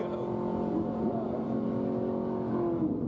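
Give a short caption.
Car engines running at a drag strip.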